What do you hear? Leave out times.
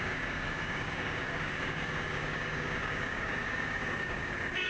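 A bus's engine and road noise heard from inside while driving, with two horn blasts.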